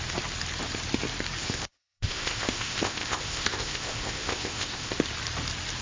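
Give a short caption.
Steady rain falling on a wet, leaf-strewn asphalt road.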